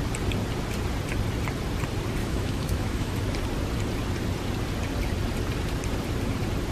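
A domestic cat licking and lapping pureed chicken off a paper plate, making soft, irregular wet clicks over a steady low room noise.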